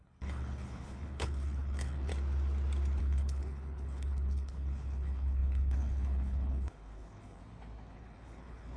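Heavy road traffic going past close by: a steady, low diesel-engine drone of lorries that starts suddenly about half a second in and drops in level about seven seconds in. A couple of light metallic clinks come near the start.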